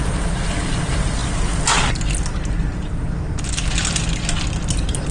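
Water splashing about one and a half seconds in, then ice cubes clinking and water sloshing in a steel bowl of ice water as lobster meat is stirred by hand and with chopsticks. A steady low hum lies underneath.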